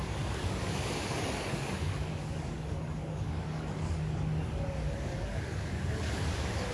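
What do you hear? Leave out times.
Sea waves washing gently against a rocky shore, with wind buffeting the microphone in a steady low rumble.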